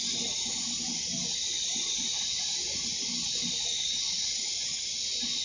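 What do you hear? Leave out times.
Paint spray gun hissing steadily as it sprays paint onto a car's bodywork.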